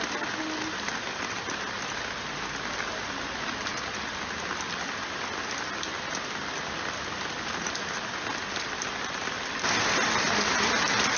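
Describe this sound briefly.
Heavy rain pouring down steadily on a balcony and garden, with scattered sharp ticks of drops striking.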